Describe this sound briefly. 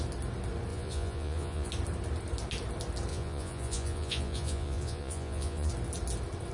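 Rain falling steadily, with many irregular drops tapping and dripping close by, and a faint steady hum underneath.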